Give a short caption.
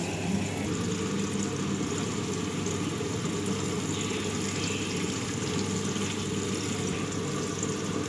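A steady low mechanical hum with an even hiss over it, its tone shifting abruptly several times.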